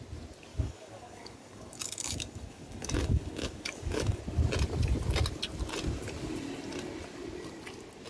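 Close-up chewing and crunching of som tam, shredded green papaya salad, with scattered sharp mouth clicks, busiest from about one and a half to five and a half seconds in.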